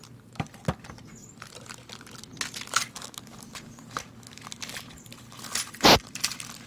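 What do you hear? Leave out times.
Toy train packaging being handled and opened.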